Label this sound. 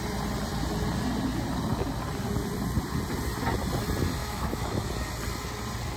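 excavator engine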